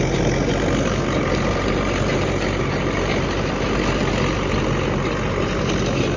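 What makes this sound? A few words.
tractor engine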